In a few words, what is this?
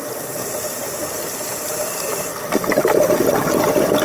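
scuba bubbles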